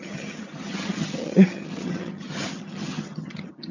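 Rustling and handling noise of fingers and bedding moving against the phone, with one short louder bump about one and a half seconds in.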